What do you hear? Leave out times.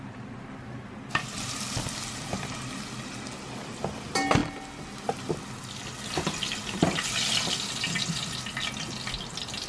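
Corn-flour-coated chicken feet deep-frying in hot oil in a pot.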